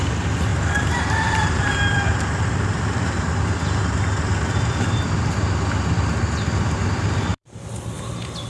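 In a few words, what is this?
rooster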